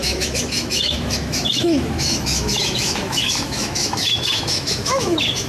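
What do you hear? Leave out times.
Small caged birds chirping and twittering rapidly and steadily, with a few louder squawks that slide down in pitch.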